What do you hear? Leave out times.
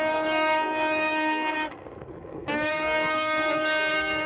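Tugboat horns sounding three long blasts, each a steady deep note with many overtones.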